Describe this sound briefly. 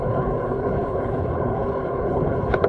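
Steady wind rush and road rumble picked up by a camera on a moving road bike.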